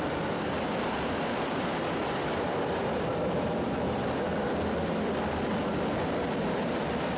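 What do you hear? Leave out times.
Steady, loud rushing noise of water around a flume-ride boat moving through a dark show scene, with no distinct events.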